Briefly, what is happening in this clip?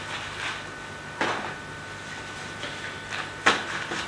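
A few sharp knocks and clacks of things being handled on a desk.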